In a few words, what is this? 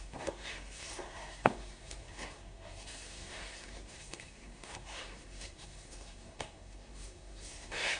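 paper pages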